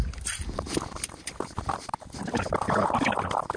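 Scattered, irregular small clicks and knocks from hands and ice-fishing gear being handled at an ice hole while a hooked fish is being reeled in, with faint low voices near the end.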